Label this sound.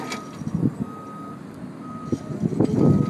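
forklift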